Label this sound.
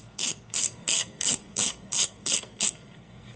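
ratchet wrench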